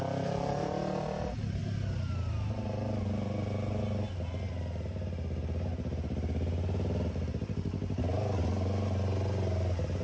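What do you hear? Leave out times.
Yamaha YZF-R25's parallel-twin engine through an aftermarket Tiger exhaust, riding along: the revs climb and drop a few times, with steady running in between.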